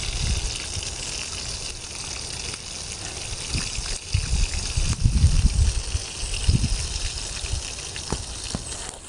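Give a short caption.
Meat frying in a small pan over a campfire.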